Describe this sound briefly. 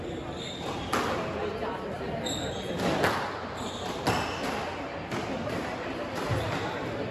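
Squash rally.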